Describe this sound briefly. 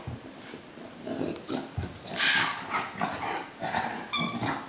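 Shar-pei puppy making close-up dog noises while playing, a run of short breathy bursts and clicks.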